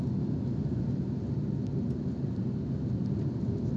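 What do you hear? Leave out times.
Steady low rumble of cabin noise inside a jet airliner in cruise flight above the clouds, unchanging throughout.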